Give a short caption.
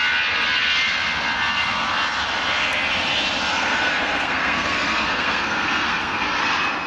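Airbus A380-861's four Engine Alliance GP7270 turbofan engines running at taxi thrust as the airliner rolls past: loud, steady jet noise with faint whining tones.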